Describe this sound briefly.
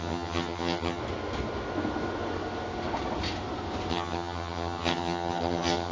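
Tobu 6050 series electric train, a resistor-controlled motor car with TM-63B traction motors, running at speed, heard from inside the cab. There is a steady rumble of wheels and running gear, with frequent clicks of the wheels over rail joints and a faint steady whine.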